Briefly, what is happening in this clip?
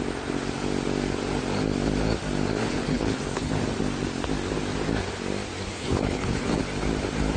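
Hummingbird wings humming as the bird hovers at a feeder: a steady low buzz with several tones stacked together, with a few faint clicks.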